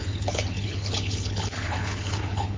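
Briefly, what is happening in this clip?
Tamarind water trickling and dripping into a clay cooking pot.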